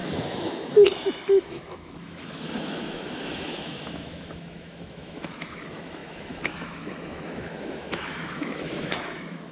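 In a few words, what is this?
waves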